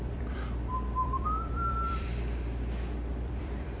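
A person whistling briefly: a short note that steps up to a higher held one, lasting about a second and a half, over a steady low hum.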